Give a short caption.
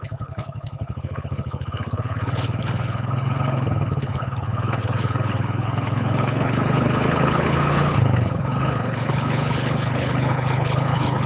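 Motorcycle engine running steadily while being ridden.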